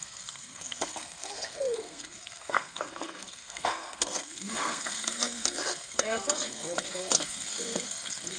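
Chopped garlic and red chilli sizzling in hot oil in a steel kadai, with a metal spatula scraping and stirring against the pan's steel sides now and then.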